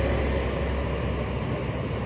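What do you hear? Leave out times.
Motorcycle on the move: steady engine, wind and road noise.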